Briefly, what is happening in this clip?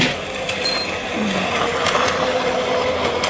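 Battery-powered toy train running on plastic track: its small electric motor and gears whir steadily, with scattered sharp clicks from the wheels and track.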